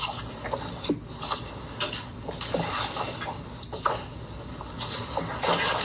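Hearing-room background noise: shuffling and rustling, with a few light knocks.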